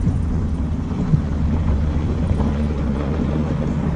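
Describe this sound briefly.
Knife spine scraped hard down a ferrocerium fire-steel rod to throw sparks onto fatwood shavings.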